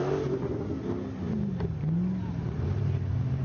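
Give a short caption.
The Argo Avenger 8x8 amphibious ATV's Kohler V-twin engine revving up and down again and again as the machine works through deep mud.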